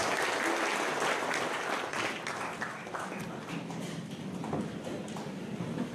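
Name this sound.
applause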